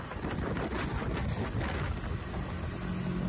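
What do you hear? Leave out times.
Wind buffeting the microphone over the steady running of a Hurricane SS 218 deck boat's outboard motor at cruising speed.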